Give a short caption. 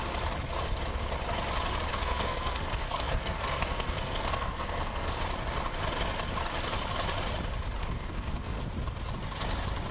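Diesel locomotive engine running in a shed yard.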